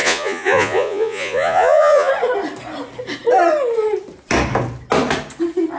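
Several people laughing. Near the end come two sharp knocks about half a second apart.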